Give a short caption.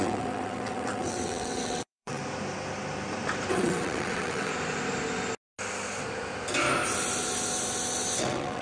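Edwards Pearson PR6 CNC hydraulic press brake running, with a steady hum carrying several constant tones.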